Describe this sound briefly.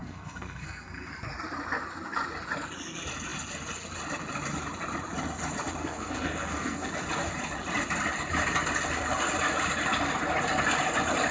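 Tractor diesel engine running under load with a mounted reaper cutting through tall crop stalks, a dense mechanical noise that grows louder as the machine draws closer.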